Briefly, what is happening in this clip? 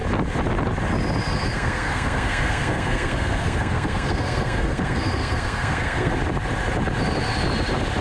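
Steady, loud wind rushing over the microphone of a camera riding on a bicycle at race speed, with a few faint, short high chirps over it.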